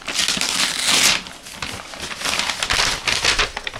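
Tissue paper crinkling and rustling as a sticker seal is peeled off and the wrapping is folded open by hand, in two bouts about two seconds apart.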